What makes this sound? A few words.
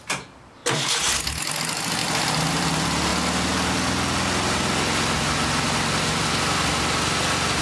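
car engine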